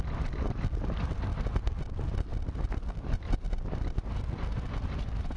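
Heavy wind buffeting the microphone over the rumble of a moving pickup truck, heard from its open bed.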